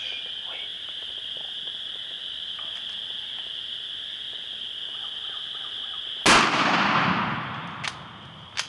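A single shotgun blast about six and a half seconds in, echoing off the woods as it dies away: the hunter shooting a wild turkey gobbler. A steady high-pitched chorus sounds in the background before the shot, and a few sharp clicks follow near the end.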